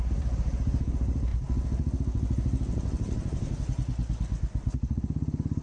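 Royal Enfield motorcycle engine running with a rapid, steady low beat.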